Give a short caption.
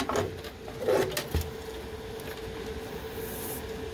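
Hands handling pneumatic control tubing and its brass fitting on a pneumatic valve actuator.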